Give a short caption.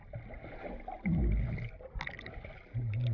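Muffled underwater sloshing and bubbling heard through a GoPro's waterproof housing.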